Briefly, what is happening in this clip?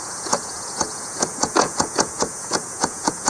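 Irregular sharp metal clicks and taps from pliers and hands working the bent metal hinge tabs of an RV roof vent lid, bunched in clusters, over a steady high insect buzz.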